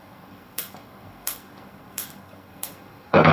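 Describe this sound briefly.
Bonsai scissors snipping side shoots off Juniperus chinensis cuttings.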